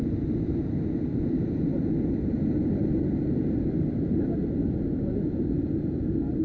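Heavy sea surf surging and breaking against a rocky shore, a steady low rumble.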